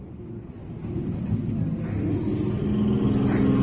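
Electric suburban (EMU) local train passing close alongside on the adjacent track, heard from inside another train: its rumble builds from about a second in and grows loudest near the end, with a rushing hiss and a steady low hum.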